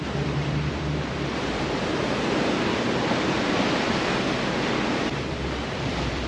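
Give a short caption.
Rushing water and wind from a pilot boat running fast alongside a large ship, with the boat's engine running low underneath.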